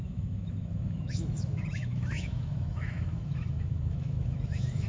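A few short, high-pitched animal calls, some sweeping up and back down, over a steady low rumble.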